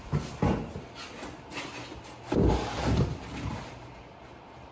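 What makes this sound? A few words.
wall panel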